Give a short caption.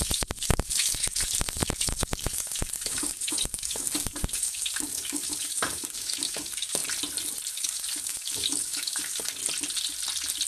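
Oil sizzling in a steel wok as sliced garlic fries in it: a steady hiss with many small crackling pops.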